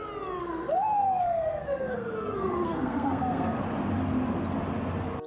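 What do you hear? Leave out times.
FDNY ladder truck's siren wailing.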